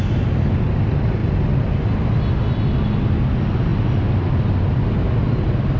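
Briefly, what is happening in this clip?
Dense city traffic of motor scooters and cars, a steady low engine rumble.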